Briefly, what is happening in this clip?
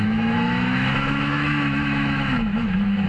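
Suzuki GSX-R600 K4 inline-four engine with an aftermarket Werx exhaust, heard from an onboard camera.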